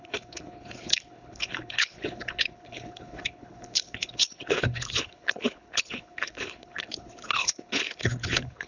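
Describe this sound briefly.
Close-miked crunching and chewing of ridged potato chips.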